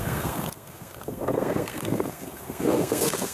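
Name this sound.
skis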